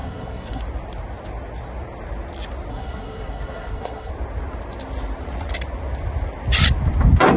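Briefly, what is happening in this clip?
Cordless drill run in short bursts on a greenhouse's polycarbonate end panel, fixing it to the aluminium frame. A few light clicks and handling knocks first.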